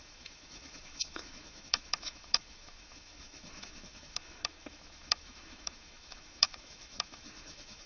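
Wax crayon rubbing on paper as an area is colored in, soft scratchy strokes with scattered small ticks.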